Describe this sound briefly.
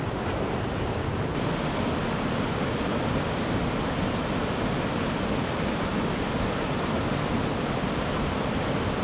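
Steady rush of a mountain creek cascading over boulders.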